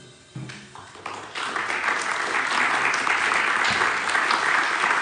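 Audience applause breaking out about a second in after a short hush at the end of a jazz tune, building quickly and then holding steady.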